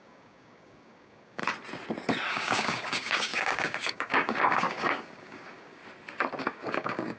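Page of a paperback picture book being turned by hand, the paper rustling and crinkling for a few seconds, followed about a second later by a shorter rustle of the paper.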